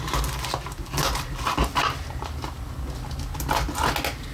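Plastic wrap crinkling and tearing as it is pulled off a small cardboard toy box, in short scattered crackles with a bunch about halfway through and another near the end.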